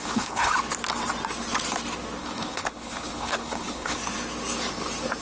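Handling noise from a video camera being moved and repositioned: irregular clicks and knocks, the sharpest about two and a half seconds in.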